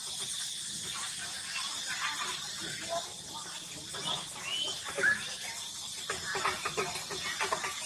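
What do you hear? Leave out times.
A steady, high-pitched insect chorus.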